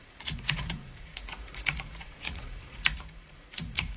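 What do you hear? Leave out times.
Typing on a computer keyboard.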